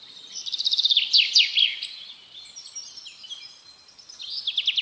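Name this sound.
bird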